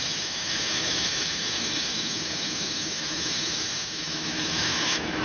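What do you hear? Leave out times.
Hand-held oxy-fuel cutting torch cutting through steel plate: a loud, steady hiss of the gas jet.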